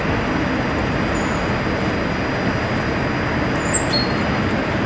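Steady outdoor background noise with a few short, high bird chirps, one about one and a half seconds in and a pair about four seconds in.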